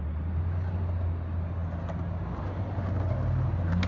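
Skateboard wheels rolling on pavement over a steady low rumble of street traffic, then sharp clacks about three and a half seconds in as the board is popped up against a metal stair handrail.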